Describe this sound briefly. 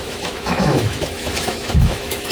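Brief pitched vocal sounds.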